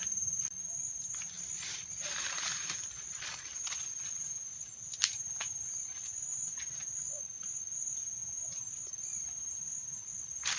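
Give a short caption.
Steady high-pitched insect drone in woodland.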